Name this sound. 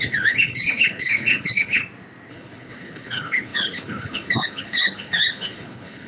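cockatiel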